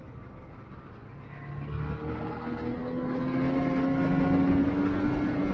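Ski-Doo Expedition Xtreme snowmobile engine running, then speeding up from about one and a half seconds in, its pitch rising gradually as it gets louder.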